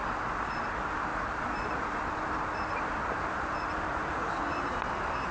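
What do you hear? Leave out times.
Steady hiss of outdoor background noise.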